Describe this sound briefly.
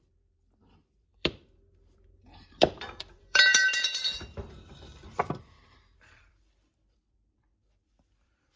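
An axe chopping frozen liver sausage on a wooden block: a run of sharp, well-spaced blows, several of them with a ringing metallic clang.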